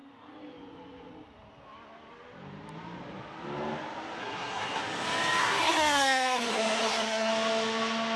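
A Ferrari F1-75 Formula 1 car's turbocharged V6 approaching at speed and growing louder, passing close about five and a half to six and a half seconds in with its pitch dropping sharply, then pulling away at a steady lower pitch.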